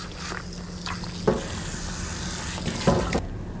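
Water from a hand-held sink spray hose running through a wet dog's coat and splashing into the sink as it is rinsed, with a couple of brief knocks; the water stops shortly before the end.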